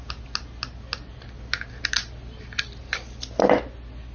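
Small clicks and taps of metal and plastic parts as the throttle lever is worked off the shaft of an aluminium individual throttle body by hand, with one louder knock about three and a half seconds in.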